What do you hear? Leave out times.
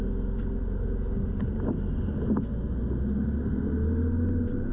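Car driving on a wet road: heavy engine and road rumble with the engine note rising briefly.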